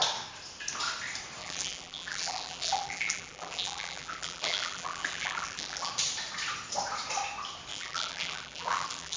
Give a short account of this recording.
In a two levels pit between the grey level and the red level (coulours of stones), the sound of water.